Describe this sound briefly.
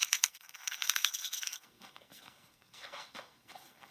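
A hand screwdriver driving screws into a purpleheart cutting board to fasten rubber feet, heard as stretches of fine rapid ticking.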